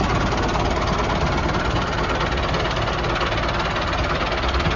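Miniature model tractor running steadily, a fast, even, rattling engine-like sound as it drives across the sand.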